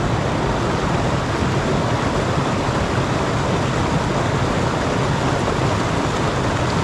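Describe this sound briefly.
Waterfall: falling water rushing steadily and evenly.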